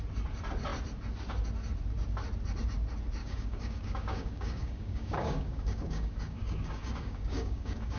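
Paper Mate EverStrong #2/HB wood-cased graphite pencil writing block capitals on graph paper: a run of short scratchy strokes, with one sharper, louder stroke about five seconds in.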